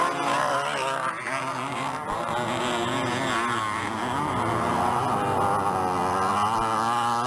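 Several 50cc two-stroke moped engines revving high as motocross mopeds race past down a dirt slope. Their overlapping pitches waver up and down as the riders work the throttles.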